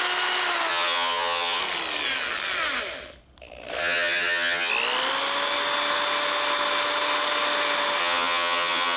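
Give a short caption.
Handheld power drill running in two long runs, its motor whine winding up, holding steady and winding down, while the bit cuts a slot into a soft PVC end cap clamped in a vise.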